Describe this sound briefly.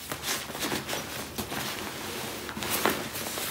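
Rustling and crinkling of a ULA Catalyst backpack's grid-ripstop fabric as it is handled and its roll-top opening pulled and folded, in irregular bursts with light knocks, with a stuffed down sleeping bag inside.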